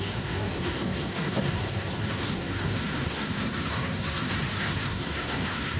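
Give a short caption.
A heavy truck's engine running steadily at idle, heard from inside the cab, under a steady rushing hiss.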